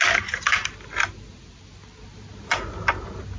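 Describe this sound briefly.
Diecast toy cars being handled: scattered sharp clicks and clinks of small metal cars being picked up and set down.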